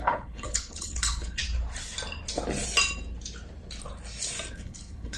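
Spoon and chopsticks clinking and scraping against ceramic bowls as two people eat: a string of light taps and clinks, one sharper near three seconds in.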